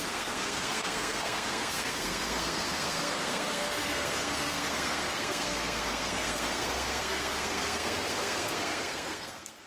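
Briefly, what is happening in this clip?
Loud, steady city traffic noise.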